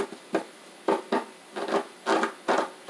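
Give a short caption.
A deck of tarot cards being shuffled by hand.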